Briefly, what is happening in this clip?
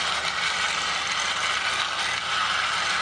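Plastic toy ambulance pushed by hand along a rough concrete ledge, its wheels and running gear giving a steady rolling whirr.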